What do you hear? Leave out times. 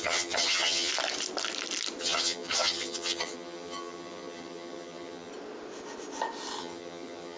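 Wooden spoon stirring and mashing chopped boiled eggs with mayonnaise in a glass bowl, knocking and scraping against the glass.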